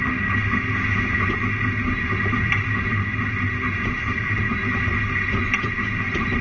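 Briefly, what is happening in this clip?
Narrow-gauge train running along the track: a loud, steady drone with occasional faint clicks from the wheels on the rails.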